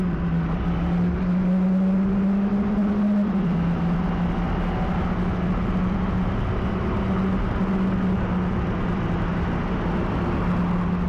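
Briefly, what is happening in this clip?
KTM Duke 890 GP's parallel-twin engine running under way.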